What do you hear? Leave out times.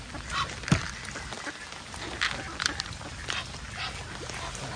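Geese and ducks calling.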